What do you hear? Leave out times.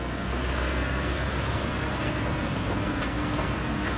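Diesel dump truck engines.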